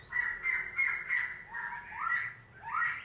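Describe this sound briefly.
Caged wambi songbird chirping rapidly and without pause in short repeated notes.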